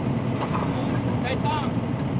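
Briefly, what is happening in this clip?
An engine running steadily at idle.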